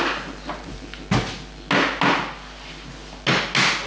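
White rubber mallet knocking a wooden parquet plank tight against the previous row: about six dull knocks at an uneven pace, several coming in quick pairs.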